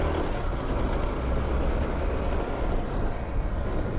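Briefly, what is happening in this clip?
Yamaha XTZ 150 motorcycle being ridden, its single-cylinder engine running steadily under a loud, even rush of wind and road noise.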